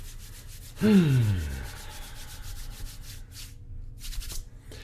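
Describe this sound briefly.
Hands rubbing briskly together, palm against palm, in rapid even strokes.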